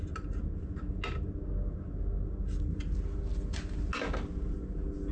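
Scattered sharp metallic clicks and taps of a steel square and hand tools against a belt grinder's steel work rest as it is squared up and tightened, the sharpest a little past four seconds in, over a steady low hum.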